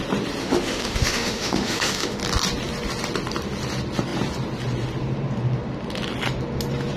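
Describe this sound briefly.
Bubble wrap and plastic packaging crinkling and crackling as it is pierced and torn open with a ballpoint pen.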